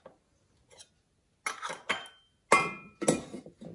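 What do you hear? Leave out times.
Porcelain and metal clinks and knocks as a ceramic teapot, its lid and a metal tea infuser are handled on a kitchen countertop.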